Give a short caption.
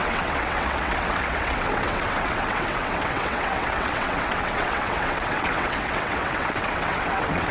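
Steady, even rain-like hiss with fine crackle, a calm background noise bed.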